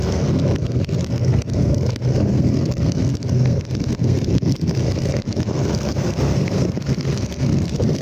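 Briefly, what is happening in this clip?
Steady, loud rush of wind buffeting the microphone over the running noise of a vehicle moving along a rain-soaked road in a storm.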